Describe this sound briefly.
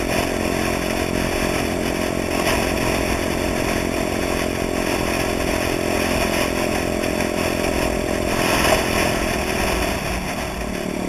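Honda Dax's small four-stroke single-cylinder engine running on the move, its note dipping and climbing again several times.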